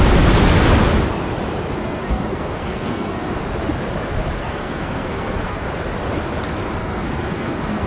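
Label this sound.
waterfall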